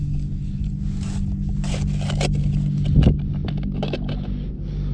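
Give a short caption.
Clicks, scrapes and rustles of hands handling a plastic ice-fishing tip-up (its line spool and flag) over a hole in the ice.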